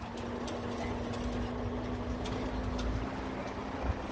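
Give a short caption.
A steady motor hum over a low rumble, with scattered clicks and knocks.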